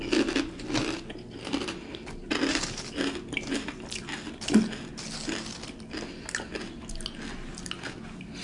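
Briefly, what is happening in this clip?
Close-miked chewing and crunching of kettle-cooked potato chips: a steady run of crisp crunches and chews.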